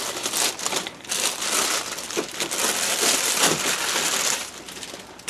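Clear plastic wrapping on a large RC truck's tyres crinkling and rustling in uneven spurts as the truck is handled, with a sharper crackle near the end.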